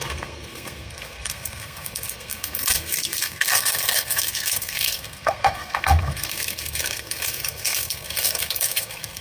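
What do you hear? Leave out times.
Batteries being handled and fitted into the plastic battery compartment of a 121GW handheld multimeter: scattered clicks, taps and short scrapes.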